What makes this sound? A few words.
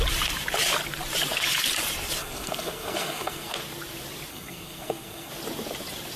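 fish splashing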